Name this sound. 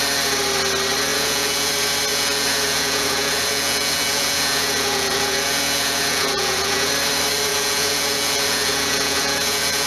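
winch truck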